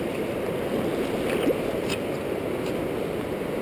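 Steady rush of a rocky river's current flowing past, with a few faint ticks near the middle.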